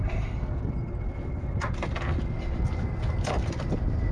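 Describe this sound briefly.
Steady low rumble of a fishing boat at sea.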